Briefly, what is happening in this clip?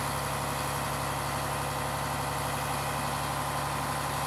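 Truck's diesel engine running steadily at idle, driving the hydraulic pump with a steady whine, as an Effer 210 knuckle-boom crane folds down onto the truck.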